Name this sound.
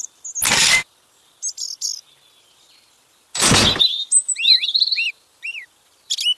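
birds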